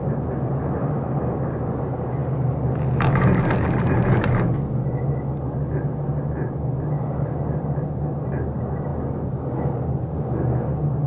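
Leitner six-seat gondola cabin running down the haul rope, heard from inside the cabin as a steady hum. About three seconds in it gives a rattling clatter lasting about a second and a half as it rolls over a tower's sheave train.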